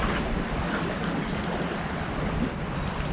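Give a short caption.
Steady wind rushing over the microphone, with choppy water washing below.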